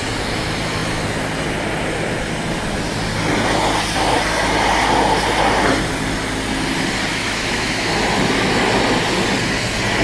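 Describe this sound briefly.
High-pressure car wash wand spraying water onto a 50cc scooter: a continuous hiss of spray with a steady machine hum underneath, swelling briefly as the jet moves over different parts of the scooter.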